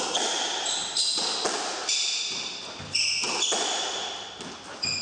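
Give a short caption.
Squash rally: the ball struck by the rackets and smacking off the court walls many times, each hit ringing briefly in the court, with shoes squeaking on the wooden floor between the hits.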